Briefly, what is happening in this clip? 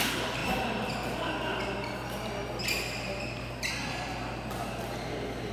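Badminton rackets striking the shuttlecock during a doubles rally.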